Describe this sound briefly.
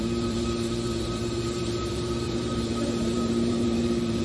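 TCM hydraulic scrap metal baling press running: a steady machine hum with a low drone held throughout.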